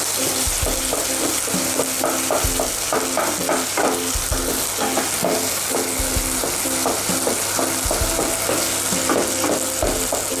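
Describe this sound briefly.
Eggs being scrambled in a nonstick wok over low heat: a steady sizzle.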